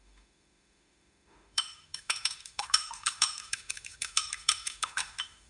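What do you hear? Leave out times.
Eggs being beaten in a ceramic bowl, a utensil clinking rapidly against the bowl in quick runs.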